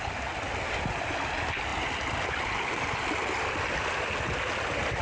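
River water flowing: a steady noise of running water, with a few faint knocks.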